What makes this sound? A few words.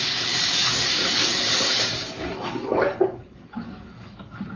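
water tap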